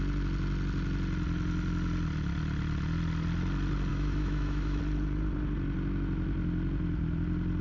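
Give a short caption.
2022 BMW S 1000 R's inline-four engine running at a steady cruise under a continuous hiss.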